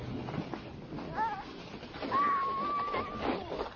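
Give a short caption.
Plastic snow saucer sliding over packed snow with wind rushing on the microphone.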